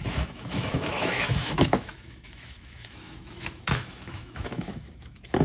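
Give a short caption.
Cardboard boxes and padded paper mailers being handled and pulled out of a packing box: irregular rustling, scraping and sliding of cardboard, broken by short knocks.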